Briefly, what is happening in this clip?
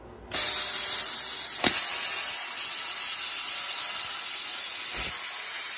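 Handheld plasma cutter cutting a circle in sheet steel. After a faint low hum.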